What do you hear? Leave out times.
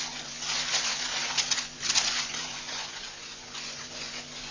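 Steady hiss and electrical hum of an outdoor webcam's microphone feed, with brief scratchy bursts.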